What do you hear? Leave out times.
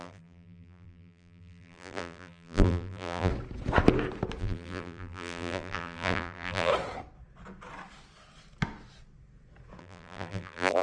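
Handling noise of a cardboard box being opened on a desk: irregular thunks, rubs and scrapes of cardboard flaps and of a soft fabric case being slid out and set down.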